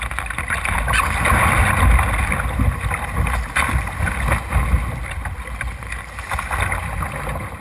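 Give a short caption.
Choppy tidal rapids rushing and splashing against a kayak's hull as it moves through the white water, swelling louder in stretches.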